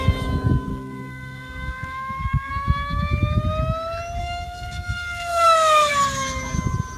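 Radio-controlled pylon racer model plane flying at high speed, its high-pitched engine whine sliding in pitch: rising as it comes in, highest about four and a half seconds in, then dropping as it passes and pulls away. A low rumble lies underneath.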